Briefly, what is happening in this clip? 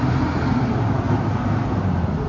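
Diesel engine of an Isuzu dump truck pulling hard under heavy load as the truck grinds forward through deep mud.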